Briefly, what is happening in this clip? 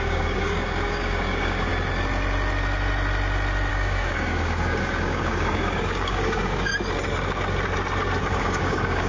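Small Mitsubishi crawler bulldozer's diesel engine running steadily while it travels and pushes rubble, with wavering squeals from its steel tracks and a few sharp clanks.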